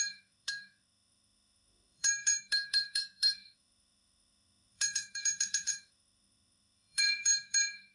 Sound effects > Objects / House appliances
Glass handling 01
I tapped on an empty glass with a pen - Quality: bit of reverb from the lack of sound-proofing.